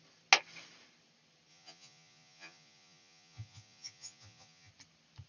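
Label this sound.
clicks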